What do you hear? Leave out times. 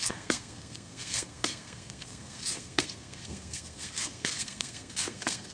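Stack of round cardboard coasters handled and shuffled one by one: a series of light, irregular scrapes and clicks as they slide against each other.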